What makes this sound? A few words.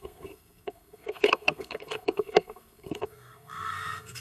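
magpie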